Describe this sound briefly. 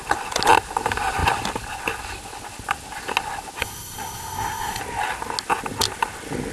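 Wind rushing over the microphone of a pole-mounted action camera on a tandem paraglider during launch and takeoff, with scattered clicks and knocks from the camera mount and harness.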